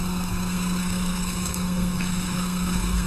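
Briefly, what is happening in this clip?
Steady low electrical mains hum with a few faint clicks.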